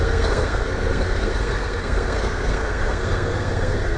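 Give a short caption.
Adventure motorcycle engine running steadily at riding speed, heard from the rider's seat over wind noise and tyres on a gravel road.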